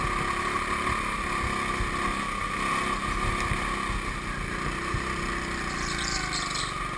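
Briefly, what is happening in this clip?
Go-kart engine running steadily under way, picked up by a camera mounted on the kart.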